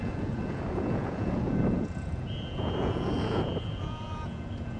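Wind rushing over the microphone and rolling noise of a pedal-powered velomobile moving along a street. A single high steady tone sounds for about two seconds, starting about halfway through.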